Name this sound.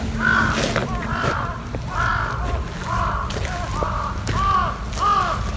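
cat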